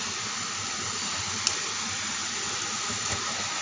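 Omapodi (gram-flour sev) strands deep-frying in hot oil, a steady hiss and sizzle, with a faint click about one and a half seconds in. The freshly pressed dough is still giving off moisture and is not yet ready to be turned.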